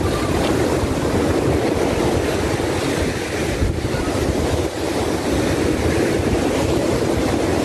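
Rough sea surf breaking and washing up the sand in a continuous loud rush, with wind buffeting the microphone.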